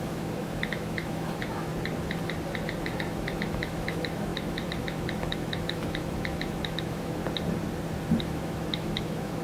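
Typing on an iPad's on-screen keyboard: a quick run of faint key clicks, several a second, that slows to a few scattered taps near the end, over a low steady hum.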